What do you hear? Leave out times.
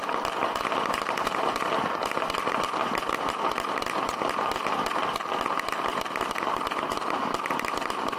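Fireworks fired at close range from the launch site.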